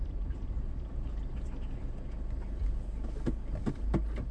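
A vehicle driving on a bush road: a steady low rumble of road and wind noise, with a few short knocks and rattles from about three and a half to four seconds in.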